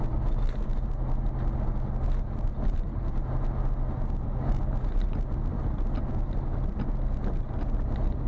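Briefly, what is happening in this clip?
Steady low drone of a vehicle's engine and exhaust while cruising, with tyre and road noise and small rattles throughout.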